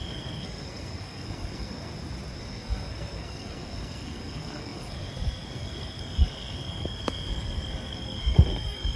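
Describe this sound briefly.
Night insects calling in forest: one steady high-pitched trill throughout.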